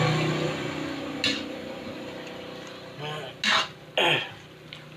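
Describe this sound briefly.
A metal ladle stirring chicken pieces in sauce in an aluminium wok, scraping and knocking against the pan.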